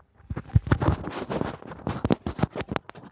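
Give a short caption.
Handling noise close to the microphone.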